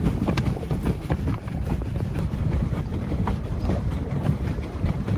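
Wind rumbling on the microphone over water lapping and splashing around a pedal boat on a choppy lake, with scattered small splashes.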